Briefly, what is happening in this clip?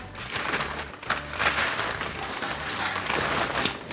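Fresh spinach leaves and a paper bag rustling and crinkling in uneven bursts as the greens are handled and bagged.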